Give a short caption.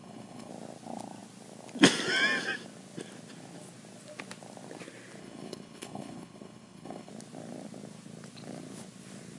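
A domestic cat purring steadily while it eats from a tin can.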